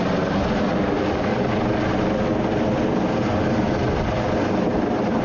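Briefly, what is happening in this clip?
MH-65 Dolphin helicopter hovering close overhead during a basket hoist: steady, loud rotor and turbine noise with rotor wash.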